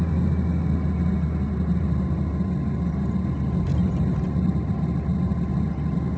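Steady low rumble of a car's engine and tyres, heard from inside the cabin of the moving car.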